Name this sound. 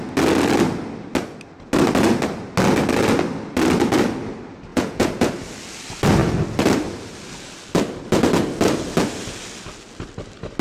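fireworks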